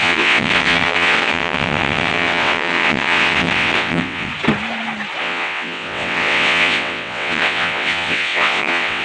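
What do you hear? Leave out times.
Water washing and splashing around a fishing boat, swelling and easing, with irregular clicks and scrapes of a knife working a large fish on the wet deck.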